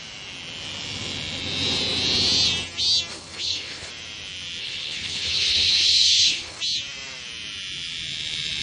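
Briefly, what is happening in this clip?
A cicada singing.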